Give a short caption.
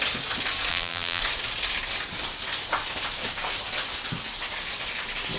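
Small waterfall splashing onto rocks.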